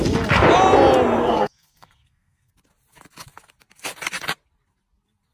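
A loud, raised human voice for just under two seconds that cuts off suddenly. After a pause comes a short run of scratchy clicks.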